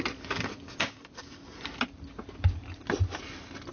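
Scattered small clicks and taps of breakfast tableware and food being handled at a table, a few sharp ticks a second or so apart. A short voice sound near the end.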